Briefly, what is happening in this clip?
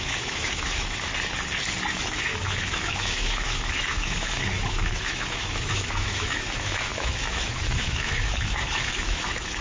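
Ground-level plaza fountain jets spouting and splashing back onto wet paving stones: a steady hiss of falling water with a fine patter of drops.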